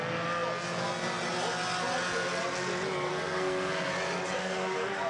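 Several banger-racing cars' engines running at once, a steady mix of engine notes at different pitches as the cars race around the track.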